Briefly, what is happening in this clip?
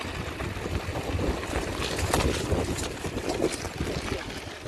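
Mountain bike riding down a dirt trail: tyres rolling over dirt and dry leaves, with the bike rattling and wind rushing over the handlebar microphone.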